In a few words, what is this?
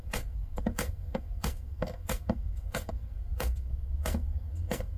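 clicks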